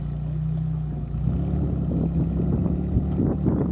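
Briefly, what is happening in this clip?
Engine of a tube-frame off-road trial buggy running under load as it crawls over dirt mounds.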